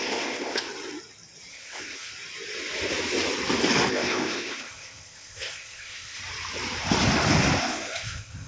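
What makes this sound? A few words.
river waves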